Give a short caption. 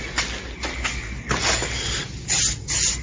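Aerosol can of clear lacquer spraying in short, quick hisses, one after another, in three runs with pauses between.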